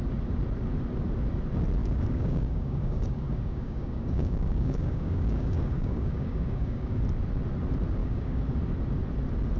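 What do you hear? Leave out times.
Steady low road and engine rumble of a car cruising at expressway speed on a concrete road surface, heard from inside the cabin.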